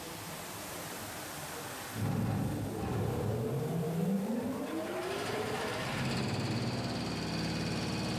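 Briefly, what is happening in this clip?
Industrial carpet-washing machine.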